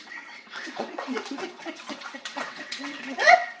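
A baby slapping and splashing the water in a plastic baby bathtub with her hands, in quick irregular splashes, with short baby vocal sounds between them. A loud rising laugh near the end.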